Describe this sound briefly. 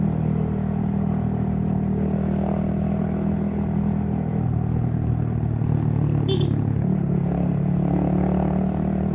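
Yamaha XSR155's single-cylinder 155 cc four-stroke engine running under way at road speed, heard from the rider's position.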